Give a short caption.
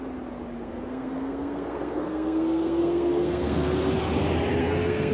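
An engine running.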